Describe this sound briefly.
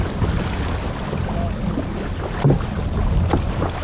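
Jet ski engine running at idle with water lapping at the hull, while a grouper is gaffed alongside. Two sharp knocks.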